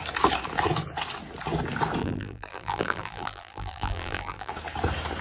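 A Rottweiler eating raw meat off a plate, chewing and licking wetly with irregular clicking.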